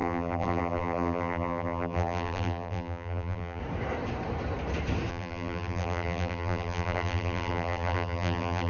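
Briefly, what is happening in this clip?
Sotetsu commuter electric train running along the line, heard from inside the leading car.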